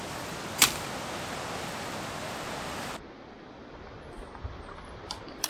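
A single sharp chop of a World War II machete striking a branch about a second in, over a steady hiss. After a cut the hiss drops away and a few faint clicks of brush and twigs being handled follow near the end.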